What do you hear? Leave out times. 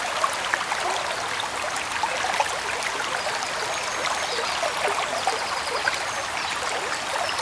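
Steady trickling, babbling water, dotted with many small drips and splashes.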